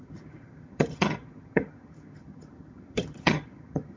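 A metal fork dipped in paint stamped onto paper laid on a wooden table: about six sharp taps at uneven intervals.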